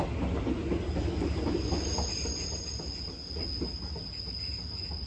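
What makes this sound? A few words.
train wheels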